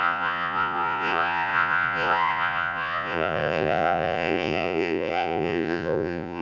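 An audience laughing, many voices at once.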